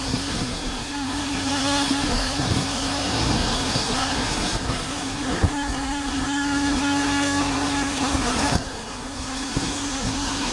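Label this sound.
machine hum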